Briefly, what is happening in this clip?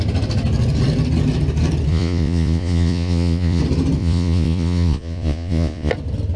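1966 Chevrolet Chevelle drag car's engine.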